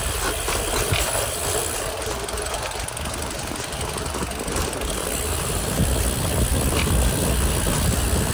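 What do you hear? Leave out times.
Brompton folding bicycle rolling along a concrete sidewalk: steady tyre and riding noise with a low rumble, light rattles and a few sharp clicks.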